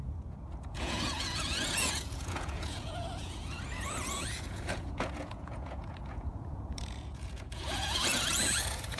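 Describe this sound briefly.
Brushless electric motor and gears of a Traxxas Slash 2WD RC monster truck whining up and down in pitch as the truck is driven over dirt jumps, with several sharp knocks from landings and hits.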